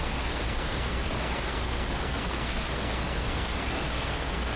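Steady hiss with a low hum underneath: the recording's background noise, with nothing else standing out.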